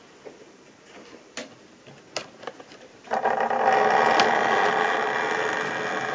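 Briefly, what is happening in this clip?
Model train running close past: a steady whirring rumble of the locomotive's motor and wheels on the track.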